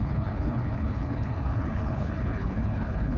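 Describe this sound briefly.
WAP-5 electric locomotive approaching with a passenger train: a low rumble under a steady electric hum of several pitches, growing slowly louder.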